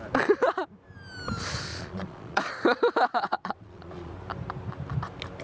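People laughing: a burst of laughter about half a second in, a breathy outburst around one and a half seconds in, then a run of quick, choppy laughs around three seconds in.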